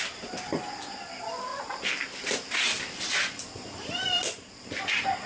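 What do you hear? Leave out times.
Firewood crackling and popping in a clay wood-burning stove.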